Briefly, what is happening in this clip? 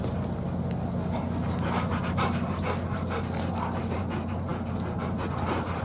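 Akita dog panting rapidly close to the microphone.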